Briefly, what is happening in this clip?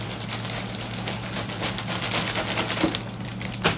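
Plastic courier mailer bag crinkling and rustling as a garment is pushed inside and the bag is handled and pressed flat, with scattered sharp crackles, under a steady low hum.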